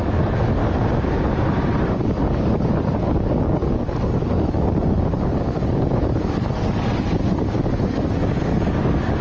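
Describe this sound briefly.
Race truck's engine running hard at racing speed, heard from a hood-mounted camera, with heavy wind buffeting the microphone. The sound is a loud, steady rush.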